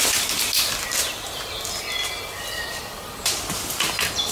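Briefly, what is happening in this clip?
Wooden poles and branches knocking and rustling while they are set against a tipi frame, with footsteps on dry leaf litter and twigs snapping.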